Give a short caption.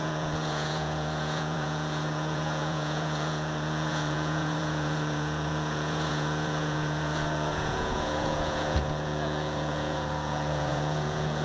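Small open motorboat's engine running at a steady speed while under way, one even drone, with water rushing past the hull.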